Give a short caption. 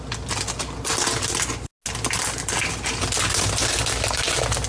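Light handling noise at a craft table.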